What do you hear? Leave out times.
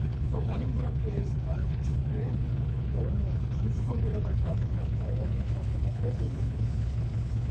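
A SsangYong Rexton Sports Khan pickup's diesel engine idling steadily, a deep even rumble. Voices can be heard faintly over it.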